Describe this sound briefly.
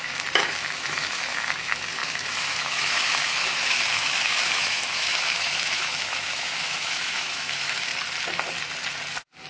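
Sliced onions, green chillies and curry leaves sizzling in oil in a nonstick kadai, with the onions frying until golden. A wooden spatula stirs them, giving a few sharp knocks against the pan.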